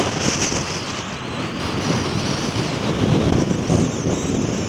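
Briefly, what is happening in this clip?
Wind buffeting the microphone of a moving vehicle, mixed with road and engine noise, as a steady, gusting rush.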